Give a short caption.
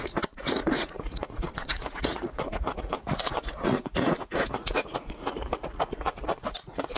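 Close-miked slurping and chewing of spicy enoki mushrooms in chili oil: wet smacking and many quick clicks of the mouth, with no speech.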